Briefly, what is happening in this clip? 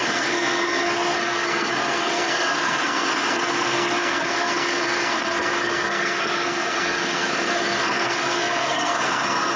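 Hoover Elite 350 upright vacuum cleaner, fitted with a higher-performance 7-amp motor, running steadily as its red-bristle brush roll is pushed back and forth over carpet.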